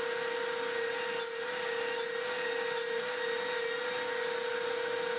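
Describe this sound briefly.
Makita trim router spinning at full speed as the CNC router's spindle, cutting an MDF spoil board under G-code, with a steady high whine over a constant rush of cutting noise.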